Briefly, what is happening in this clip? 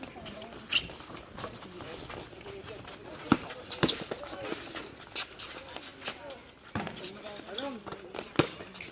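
Pickup basketball on an outdoor concrete court: players' voices calling out now and then over scattered short knocks of the ball bouncing and of play on the court.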